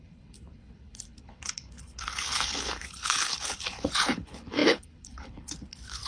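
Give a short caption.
A person biting and chewing crispy breaded fried food.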